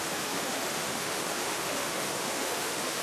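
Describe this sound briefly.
Heavy downpour of rain, a steady, even hiss that does not change.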